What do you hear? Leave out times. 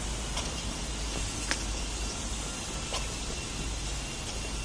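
Outdoor background noise with faint, irregular footsteps on a paved path.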